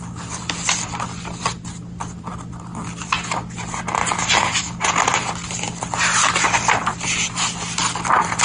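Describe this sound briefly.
Glossy paper pages of a paperback book being turned by hand: soft, scattered rustles and swishes.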